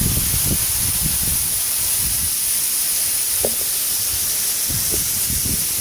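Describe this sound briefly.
Steady hiss of Tews Falls' water and spray falling from the rock overhang, heard from behind the falls. Irregular low rumbles come and go throughout, from wind and spray buffeting the microphone.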